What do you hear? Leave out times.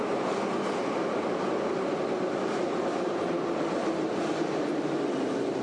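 Moscow Metro subway train pulling into the station and slowing to a stop.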